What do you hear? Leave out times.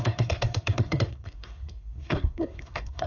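Pink slime squeezed and stretched by hand, crackling and popping.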